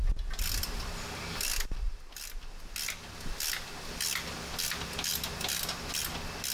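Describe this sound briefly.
Socket ratchet wrench clicking in runs of rapid clicks, with pauses and scattered knocks between, as the exhaust manifold and Y-pipe fasteners are worked loose on a V8.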